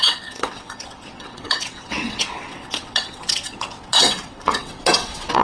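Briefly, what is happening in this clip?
Metal spoons clicking and scraping against plates in quick, irregular strokes as two people eat fast.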